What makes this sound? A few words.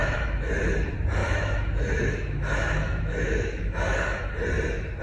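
breathing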